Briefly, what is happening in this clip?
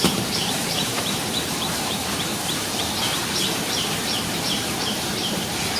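A bird calling over a steady outdoor background.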